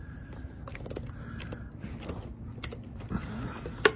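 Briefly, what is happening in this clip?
Irregular sharp clicks and metal clinks of a hand ratchet and long socket extension working bolts on an engine.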